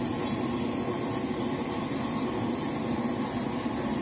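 A commercial gas wok range running with a loud, steady rushing noise from its burner and the kitchen extraction, with a couple of faint clicks.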